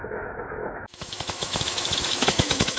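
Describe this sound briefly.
Personal blender grinding a plastic credit card in water: the motor runs while card pieces clatter rapidly and sharply against the plastic cup.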